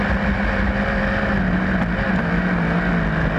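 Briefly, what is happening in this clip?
A 360 winged sprint car's 360-cubic-inch V8 running hard on board, its note dipping and climbing back several times as the throttle comes off and back on through the turns.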